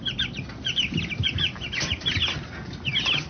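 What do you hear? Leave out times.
Three-week-old Cornish Cross broiler chick peeping while it is held and weighed.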